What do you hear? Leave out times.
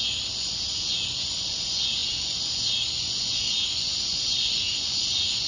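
Dense chorus of cicadas, katydids and crickets, a steady high-pitched buzzing and trilling.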